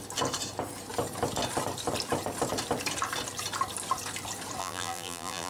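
Wire whisk beating a thick flour-and-egg-yolk batter in a metal saucepan, a rapid run of light clicks and scrapes against the pan, while a thin stream of milk trickles in.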